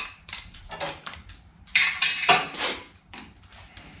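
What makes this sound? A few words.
hand tools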